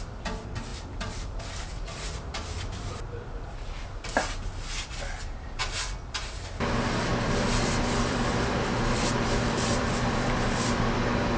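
A paintbrush stroking paint onto a sheet-metal milling machine base, a quick run of short bristle swishes with one sharper knock midway. About six and a half seconds in, a steady low hum comes in under the continuing brush strokes.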